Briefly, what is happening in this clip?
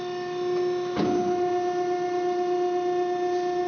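CNC press brake running through a bend cycle with a steady machine hum.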